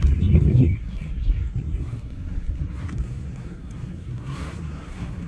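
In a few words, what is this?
outdoor ambience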